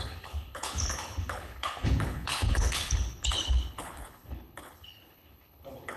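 Table tennis rally: the ball clicks quickly back and forth off the bats and the table, with low thumps of footwork on the wooden floor in the middle of the rally. The rally stops about four seconds in, and a few lighter ball clicks follow near the end.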